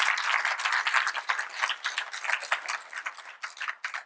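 An audience applauding, many hands clapping at once, thinning to scattered claps and dying away near the end.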